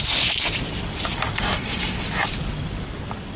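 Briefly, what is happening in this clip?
Handling noise.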